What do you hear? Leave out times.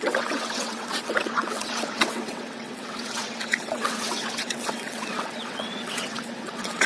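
Small waves lapping and trickling against a stand-up paddleboard, with a few short bird chirps and a steady low hum.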